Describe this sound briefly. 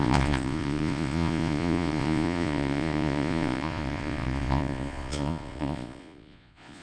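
Drill press running steadily as a 1/4 inch twist bit cuts through a chrome-plated steel axle pin, with a short nasty crunch late on as the bit breaks through the bottom of the hole.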